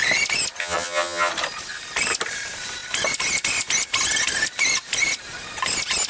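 Small air-powered die grinder with a sanding disc grinding down a butt-weld seam on a car's steel floor pan. It runs in short bursts with brief pauses, and its high whine wavers as it bites into the metal.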